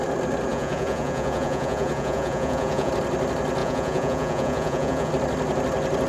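Janome sewing machine running steadily, stitching a straight seam through two layered cotton quilt squares.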